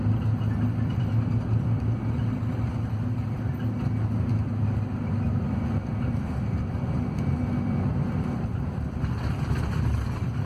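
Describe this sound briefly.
Scania DC13 440 hp engine and driveline of a Scania K440IB double-decker coach heard from inside the passenger cabin: a steady low drone while the coach is under way, with a few brief rattles.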